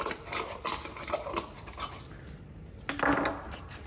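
Light clicks and taps of glass spice jars being handled on a kitchen worktop, with one louder knock about three seconds in as a jar is set down.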